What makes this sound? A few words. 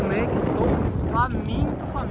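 wind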